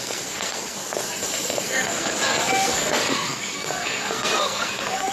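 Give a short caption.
Fireworks going off all around.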